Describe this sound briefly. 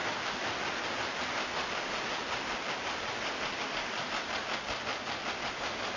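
Servo-driven multi-needle quilting machine running, its long row of sewing heads stitching with a steady, even mechanical clatter and hiss.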